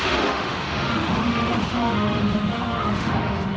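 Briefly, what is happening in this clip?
Blue Angels jet formation flying past.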